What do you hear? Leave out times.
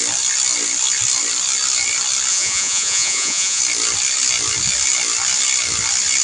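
Cordless electric ratchet running steadily with a fast rhythmic whir, driving in the top mounting bolt of a new alternator.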